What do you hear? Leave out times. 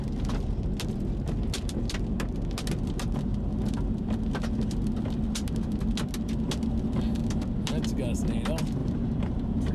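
Wind and road noise in a moving vehicle.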